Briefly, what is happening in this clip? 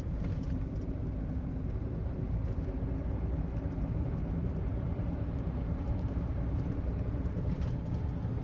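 Car interior noise at cruising speed: a steady engine drone and tyre rumble.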